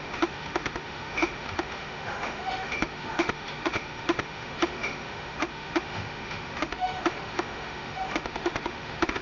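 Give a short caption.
Cat lapping water from a mug.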